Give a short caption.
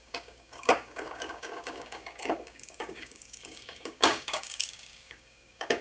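Runs of small, quick metal clicks and ticks as a precision Phillips screwdriver works the tiny screws out of a GoPro Hero 4 camera body. A few sharper single clicks fall between the runs.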